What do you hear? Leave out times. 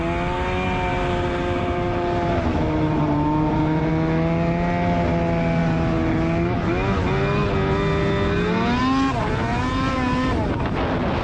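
Arctic Cat M8000 Hardcore snowmobile's C-TEC2 800 two-stroke twin running through an NPP exhaust under way.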